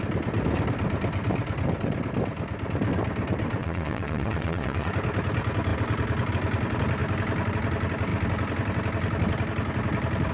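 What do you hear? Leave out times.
Engine of a motorized outrigger boat (bangka), heard from on board, running loudly and steadily as the boat moves.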